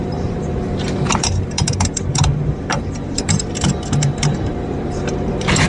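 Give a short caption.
Small metal parts and hand tools clinking and tapping against a steel plate and steel linear guide rails, in scattered clusters of sharp clicks, over a steady low hum.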